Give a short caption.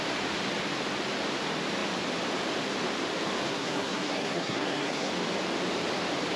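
Ocean surf breaking on the beach, a steady rush of waves without let-up.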